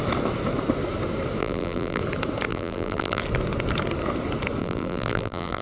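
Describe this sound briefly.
Strong hurricane outer-band wind and rain buffeting the microphone, with waves breaking on the beach.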